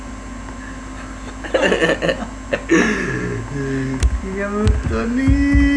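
A boy laughing and giggling in wavering, broken vocal sounds, starting about one and a half seconds in, with a few low thumps near the end.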